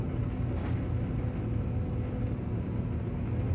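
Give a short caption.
Volvo B7TL double-decker bus's six-cylinder diesel running with its cooling fan whining over a low rumble.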